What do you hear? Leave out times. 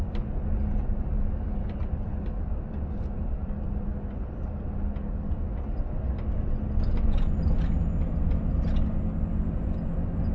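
Cab interior of a Volvo FH 460 truck on the move: the diesel engine runs steadily under continuous road and tyre rumble.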